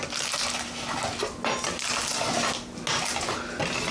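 A plastic smoothing tool scraping across a peel-and-stick vinyl backsplash tile in about four long rubbing strokes, pressing the tile onto the wall so the adhesive grips.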